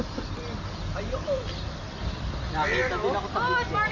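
Indistinct voices over a steady low rumble, with the clearest voice coming in about three seconds in.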